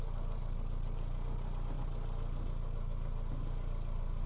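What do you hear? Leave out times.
Car engine idling steadily.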